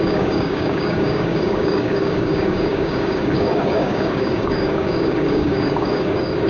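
Besan sev deep-frying in a large kadhai of hot oil: a steady sizzle and bubbling.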